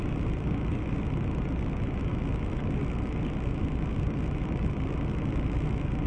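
Steady car engine hum and cabin noise, heard through a dashcam microphone inside a stopped car, with no distinct crash impact.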